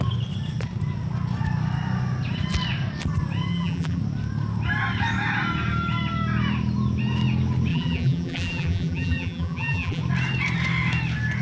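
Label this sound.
chicken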